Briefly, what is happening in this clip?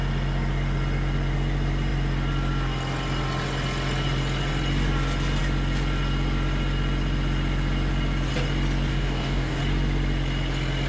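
Kubota LX2610 compact tractor's three-cylinder diesel engine running steadily while its loader works a root rake grapple onto a granite boulder.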